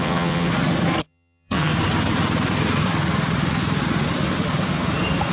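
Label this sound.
monkey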